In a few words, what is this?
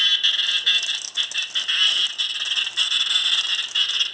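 cicada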